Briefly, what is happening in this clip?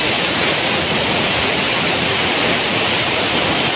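A steady, loud machine noise with no rhythm or pitch changes.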